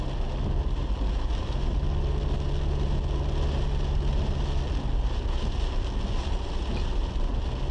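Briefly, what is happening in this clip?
Car cabin while driving in heavy rain: steady low engine and tyre rumble on the wet road, with rain hissing on the windshield.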